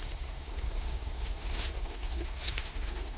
Negast forest, Waldteich, Pond, Rügen - Rodent activity at night
Someone is quite active and undisturbed around the mics, some high pitched squeaks can be heard at minute 1 - I have no ID
Mecklenburg-Vorpommern, Deutschland, 9 August 2021